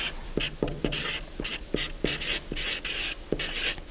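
A felt-tip marker writing on a white board: a quick run of short squeaky strokes with small taps as the letters are formed.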